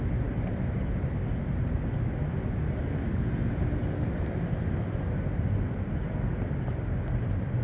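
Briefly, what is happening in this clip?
Steady outdoor background rumble, heaviest at the low end, with no distinct events standing out.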